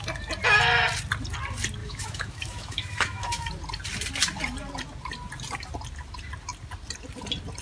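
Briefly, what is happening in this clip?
A dog eating off the ground, with a run of quick wet smacking and chewing clicks.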